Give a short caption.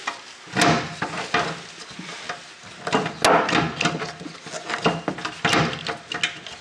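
Hand pop-rivet gun being squeezed to set steel rivets through a sheet-metal patch.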